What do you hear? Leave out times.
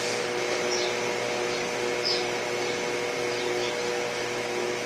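Steady machine hum with several held tones and a hiss.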